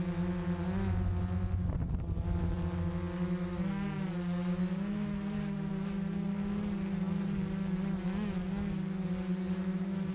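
DJI F550 hexacopter's six motors and propellers buzzing in flight, the pitch wavering up and down as the motors adjust their speed. A thin steady high tone sits above the buzz.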